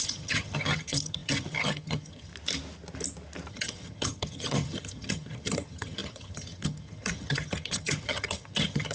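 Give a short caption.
Hands squishing and kneading slime, making sticky clicks and crackling pops as air pockets burst.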